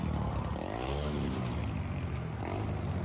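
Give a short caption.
A motor vehicle passing on the road, its engine pitch falling as it goes by, over a low steady engine rumble.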